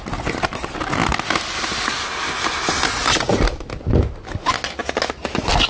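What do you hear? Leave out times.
Cardboard box and polystyrene foam packaging being handled.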